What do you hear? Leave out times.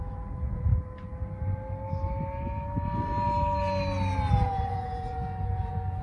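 Electric motor and 8x8 propeller of an E-flite Rare Bear 880mm RC plane on 4S, flying overhead with a steady whine.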